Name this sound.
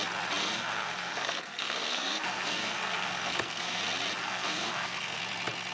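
engine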